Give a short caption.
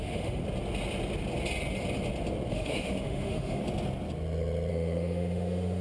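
Rubber track and bogie wheels of a Kinze 1050 grain cart rolling with a noisy clatter and wind rush.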